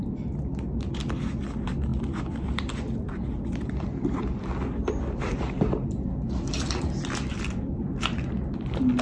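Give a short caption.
Hands handling a leather card holder and cards: soft rustling with scattered light clicks and taps over a steady low hum.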